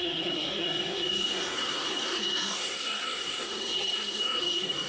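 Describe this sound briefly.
Power saw running and cutting wood: a steady high whine over the rasp of the cut.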